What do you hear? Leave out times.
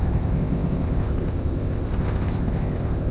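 Kawasaki Ninja 250 FI's parallel-twin engine running steadily at cruising speed, mixed with heavy wind noise buffeting the microphone.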